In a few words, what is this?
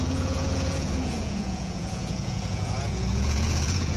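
armoured car engine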